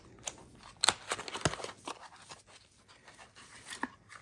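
Handling noises from wheel-hub parts being moved about on a workbench: a few sharp clicks, the loudest about a second in, with light rustling between them.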